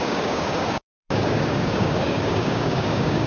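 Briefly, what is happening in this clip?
River rapids rushing through a narrow rock chute and pouring over boulders.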